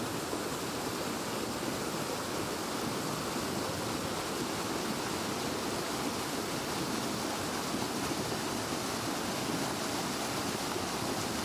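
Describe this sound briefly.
River rapids rushing over rocks: a steady, even roar of white water.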